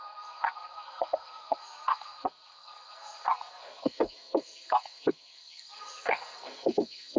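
Beehive frames being worked loose and shifted inside a hive box: about a dozen sharp, irregular knocks and clicks of wood on wood, denser in the second half. Under them runs the faint steady hum of honeybees at the open hive.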